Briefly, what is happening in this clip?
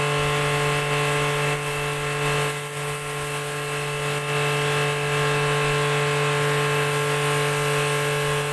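High-pressure washer running steadily: the pump motor hums under the hiss of the water jet spraying onto a concrete floor.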